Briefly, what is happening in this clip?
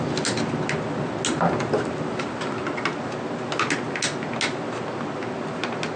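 A handful of sharp, irregular clicks and taps from a thin metal screwdriver and stick prying at the glued seam of an unpainted plastic toy raygun body.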